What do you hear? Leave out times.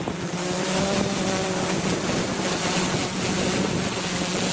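Multirotor drone's electric motors and propellers running steadily, heard from on board as a continuous hum with a thin high whine over rushing noise.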